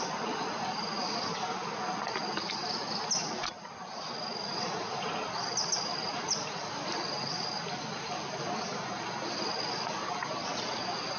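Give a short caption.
Insects calling.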